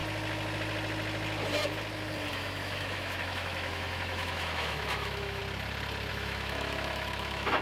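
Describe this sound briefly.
Engine of a Moffett truck-mounted forklift running steadily.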